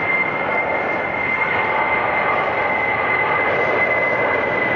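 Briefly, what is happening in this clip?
Boeing 747's four jet engines at take-off power as the airliner rolls, lifts off and climbs away, with a steady high fan whine that slides slightly lower in pitch.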